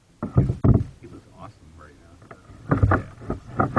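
Hollow knocks and thuds carried through a plastic kayak hull, most likely the paddle striking the hull or gunwale, in uneven bursts that begin about half a second in.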